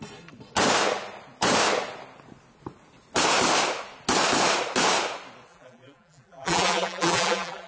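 Handgun shots, seven in all, fired in uneven groups: two, then three, then two. Each is a sharp crack that rings off over about half a second.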